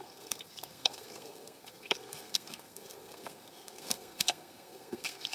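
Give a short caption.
Hands digging in wet mud, giving scattered small clicks and squelches, over a faint, wavering insect buzz.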